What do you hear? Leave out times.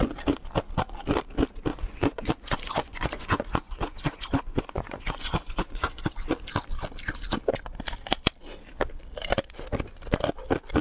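Ice being bitten and chewed close to a clip-on microphone: a steady run of many sharp crunches and cracks.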